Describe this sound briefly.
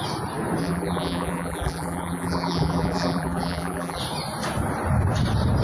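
Songbird chirping.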